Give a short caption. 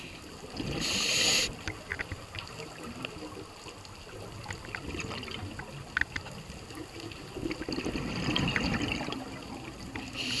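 Scuba diver breathing through a regulator underwater, faint and muffled.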